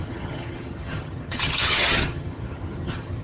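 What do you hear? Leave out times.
Fibrous strings being pulled off a celery stalk: short rasping, tearing strokes.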